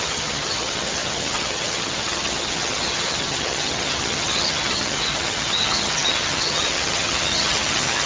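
Steady outdoor background hiss, with a string of faint, short, high chirps about halfway through.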